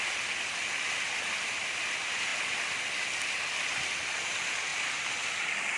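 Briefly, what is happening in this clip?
Steady rushing and splashing of a small waterfall, its water sheeting down a sloping rock face close to the microphone.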